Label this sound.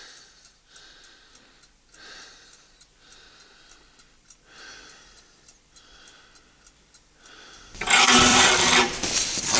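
room tone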